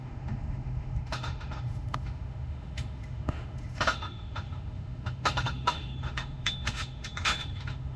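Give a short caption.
Irregular metallic clinks and taps of steel greenhouse arch pipes, fittings and tools knocking together as a bolted pipe connection is worked into place.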